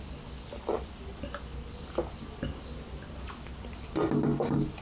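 A few faint gulps as a drink is swallowed from a glass beer mug, then a short cluster of clicks and knocks about four seconds in, the loudest part, as the mug is handled and set down on a wooden table.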